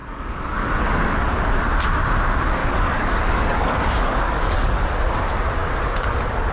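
Steady outdoor hum of distant road traffic, fading in over the first second, with a low rumble underneath. A few faint footsteps on concrete stair treads tick over it.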